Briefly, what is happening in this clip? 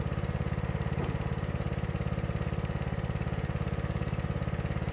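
Engine of a TroyBilt Bronco lawn tractor, a 19 hp Kohler Courage, running steadily while the tractor stands still.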